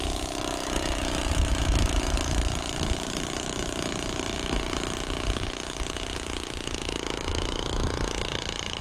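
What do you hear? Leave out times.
Kolm 65 cc four-stroke engine of a large-scale RC Demoiselle model running in flight.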